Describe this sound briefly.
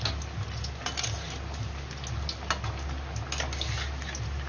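Battered yam slices sizzling and crackling as they deep-fry in hot oil in a kadai, with a steel spatula clinking and scraping against the pan as they are turned.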